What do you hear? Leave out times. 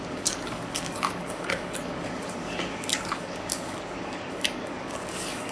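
Close-up mouth sounds of a person eating biryani by hand: chewing, with many short sharp clicks and smacks scattered throughout, over a steady background noise.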